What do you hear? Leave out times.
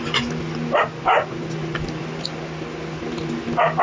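A dog barking repeatedly.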